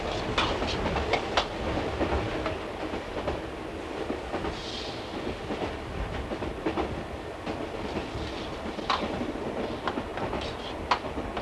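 Passenger train running on the rails: a steady rumble with scattered clicks and knocks.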